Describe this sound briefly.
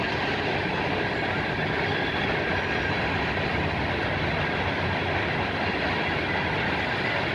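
Freight cars of a CSX train rolling past on the rails: a steady rumble and rattle of coal hoppers and a tank car.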